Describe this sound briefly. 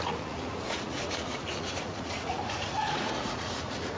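A cloth rag rubbing over the degreased metal mating surface of a manual gearbox case where the oil pan seats, in faint, irregular scratchy strokes.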